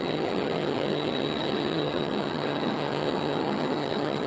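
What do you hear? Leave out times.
Airbus A310's twin jet engines at taxi power: a steady jet noise with a thin high whine.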